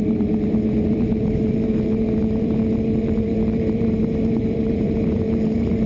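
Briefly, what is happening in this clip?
Motorcycle engine at highway speed.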